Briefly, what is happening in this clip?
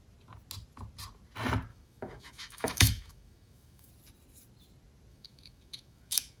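Irregular sharp clicks, taps and short scrapes of small steel precision bits being pulled from and pushed into a foam bit tray and snapped into the magnetised aluminium driver handle of an iFixit Mako kit.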